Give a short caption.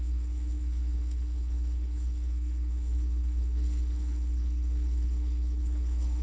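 Steady electrical mains hum with a low buzz and a few fixed higher tones on top, picked up by the recording microphone.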